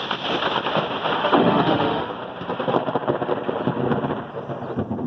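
Thunder rumbling. It starts suddenly, is loudest about one and a half seconds in, then eases off while still rolling on.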